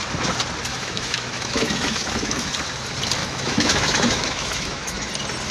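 Road and tyre noise inside a moving car's cabin as it drives over a railroad crossing, with scattered knocks and rattles.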